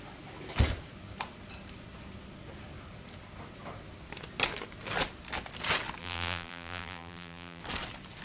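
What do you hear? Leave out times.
Scattered sharp clicks and knocks over a steady hiss.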